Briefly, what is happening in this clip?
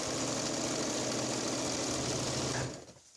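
Janome computerized sewing machine stitching steadily through fabric.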